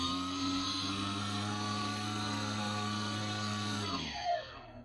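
A DIY centrifuge's 1500KV brushless outrunner motor, driven through a 30A speed controller, spins its rotor of Eppendorf tubes with a steady high whine over a low hum. About four seconds in it spins down, the whine falling in pitch and fading out near the end.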